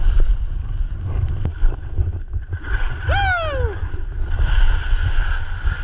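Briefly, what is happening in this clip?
Skis running and carving over packed snow, with heavy wind buffeting on the action camera's microphone and scattered clicks of the skis and poles.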